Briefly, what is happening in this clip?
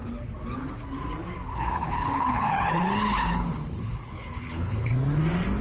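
Cadillac CTS coupe doing donuts: the engine revs up and down.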